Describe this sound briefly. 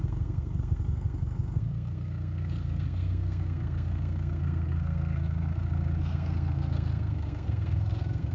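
A light truck's diesel engine idling with an even low throb.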